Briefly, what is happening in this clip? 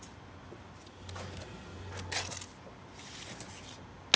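Pleated cardboard-framed air filters knocking and scraping against the sheet-metal filter rack of a rooftop air-conditioning unit as they are handled and slid into place: a handful of sharp knocks spread through, over a low hum that comes and goes.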